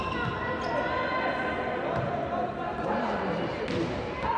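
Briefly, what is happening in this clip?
Volleyball rally in a large indoor hall: the ball is struck with a few sharp slaps while players and spectators call out.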